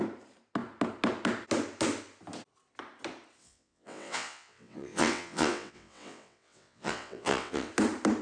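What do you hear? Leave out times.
Rubber mallet striking a wooden tapping block to knock locking floor planks together at their joints: runs of quick, sharp taps and thunks, several strikes at a time, with short pauses between.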